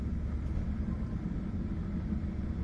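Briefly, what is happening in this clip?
Steady low rumble of an InterCity passenger coach running at speed, heard from inside the carriage: wheel and track noise carried through the body of the coach.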